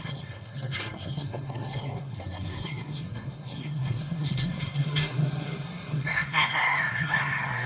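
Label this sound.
rooster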